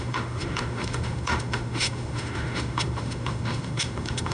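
Small Phillips screwdriver turning a tiny countersunk screw into the tail of an RC model airplane, the screw cutting its own thread: a string of light, irregular clicks and scratches, the loudest about a second in.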